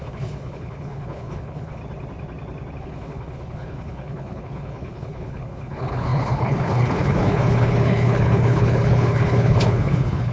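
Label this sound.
diesel engine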